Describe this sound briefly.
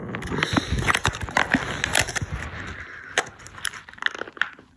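Handling noise: irregular clicks, taps and rustling as a hand moves and fumbles close to the phone's microphone.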